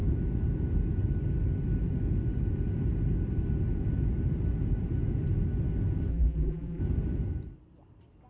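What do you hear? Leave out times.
Airliner cabin noise heard from a window seat in flight.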